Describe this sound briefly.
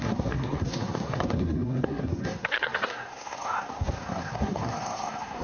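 Wind buffeting the microphone while moving along a paved road, gusting louder and softer.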